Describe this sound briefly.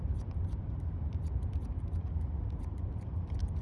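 Barber's scissors snipping rapidly over a comb through the hair, over a steady low rumble.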